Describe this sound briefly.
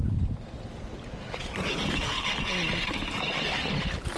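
Handling noise from a rod and baitcasting reel as a bass is reeled in on a buzzbait.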